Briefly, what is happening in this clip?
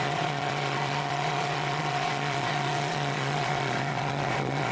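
Small boat's outboard motor running at a steady cruising speed, a constant drone that holds one pitch.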